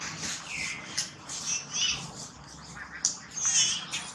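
Baby long-tailed macaque giving short, high-pitched squeaks, several times, some falling in pitch, over the rustle of dry leaves.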